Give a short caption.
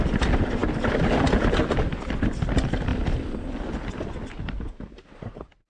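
Mountain bike running fast over a rough dirt trail: a rushing tyre noise with many rattles and knocks.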